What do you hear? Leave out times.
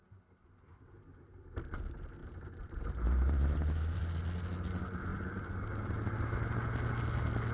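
KZ shifter kart's 125 cc two-stroke engine, heard onboard.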